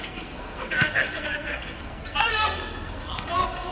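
Footballers shouting short calls on the pitch, three brief shouts spaced across a few seconds over steady outdoor background noise, with a single sharp thud about a second in.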